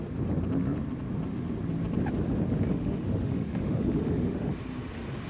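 Engines of a queue of Porsche rally cars running as they roll slowly past at close range. The sound is a dense, uneven rumble.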